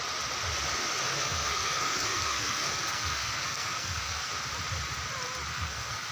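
Steady rushing shoreline ambience at the edge of calm shallow sea water, with an uneven low rumble underneath.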